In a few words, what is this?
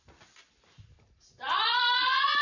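scream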